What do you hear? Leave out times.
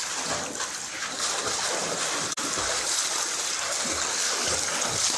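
Water splashing and churning as a swimmer strokes with his arms and kicks his feet through a pool.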